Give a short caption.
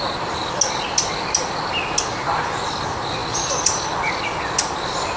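Dusky warbler calling a hard, clicking 'tack' again and again at irregular intervals, with softer high chirps between.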